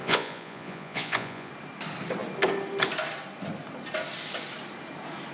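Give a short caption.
Automatic steel-rule blade bending machine at work.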